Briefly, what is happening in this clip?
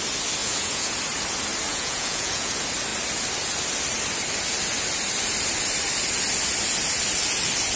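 Steady rushing of a rocky stream and waterfall, an even hiss-like roar of water that holds at one level throughout.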